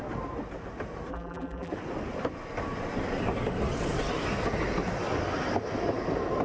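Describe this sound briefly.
Narrow-gauge steam locomotive.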